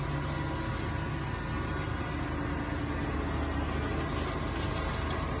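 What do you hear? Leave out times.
Tractor engine running steadily while a PTO-driven AGF Garto mulcher shreds dry grass and weeds.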